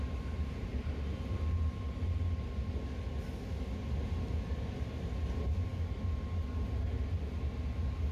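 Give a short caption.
Inside a moving BART train car of the newer Alstom/Bombardier build.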